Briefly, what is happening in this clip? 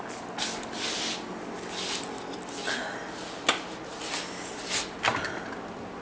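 Handling noise from a handheld camera held close: three sharp clicks.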